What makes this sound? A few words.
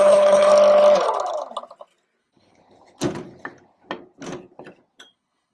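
wood lathe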